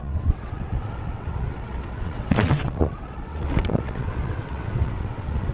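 Wind buffeting the camera microphone and tyres rumbling over the trail as a mountain bike descends at speed, with two brief, louder hissing bursts a little past the middle.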